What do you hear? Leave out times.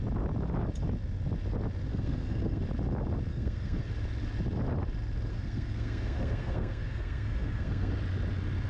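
Adventure motorcycle engine running steadily while riding a dirt track, with a continuous rush of wind and road noise over the microphone.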